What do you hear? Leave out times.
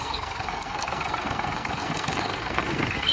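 Tractor diesel engines labouring under load while a Farmtrac 60 pulls a tractor stuck in deep mud.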